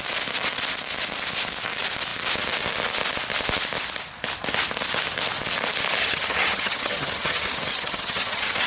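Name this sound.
firecracker string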